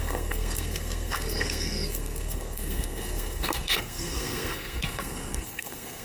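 Outdoor ambience: a bird gives a short high chirp at the start and again about two seconds later, then a few sharp metallic clinks of steel kebab skewers being handled around the middle. A low rumble underneath stops shortly before the end.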